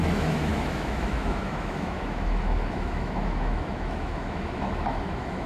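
Chiltern Railways Class 165 diesel multiple unit pulling away, its engine hum and wheel rumble fading as it draws off into the distance.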